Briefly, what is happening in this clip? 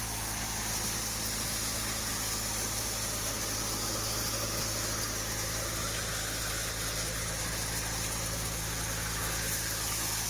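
Tractor-driven maize thresher running at a steady speed: a constant low engine drone under an even, noisy hiss from the threshing drum as corn cobs are fed through.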